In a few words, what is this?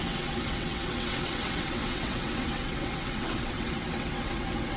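sizzling meat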